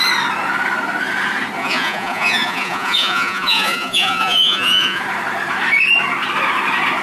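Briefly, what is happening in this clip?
Malinois (Waterslager) canary singing: a continuous string of short gliding notes and trills that rise and fall, varying from phrase to phrase.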